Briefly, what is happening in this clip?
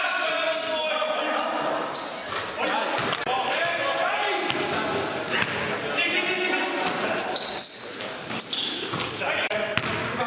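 Basketball game in an echoing gym: the ball bouncing on the court floor, short high sneaker squeaks and players' voices calling out.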